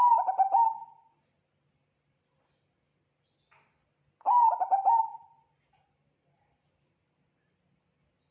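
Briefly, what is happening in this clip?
Zebra dove (perkutut) cooing.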